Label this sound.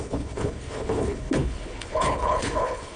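dog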